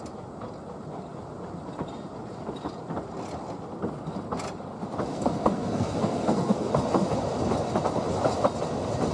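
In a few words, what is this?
train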